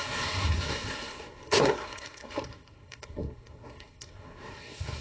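Packaging rustling as a large flat-screen TV is lifted out of its box and plastic bag, with one sharp knock a little under two seconds in, followed by a few light clicks and taps.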